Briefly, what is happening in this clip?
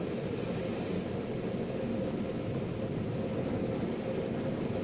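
Car wash dryer blowers running, heard from inside the car: a steady rushing noise with a steady hum in it, growing gradually louder.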